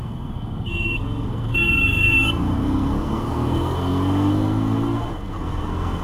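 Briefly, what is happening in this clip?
Bajaj Pulsar 220F's single-cylinder engine pulling under acceleration.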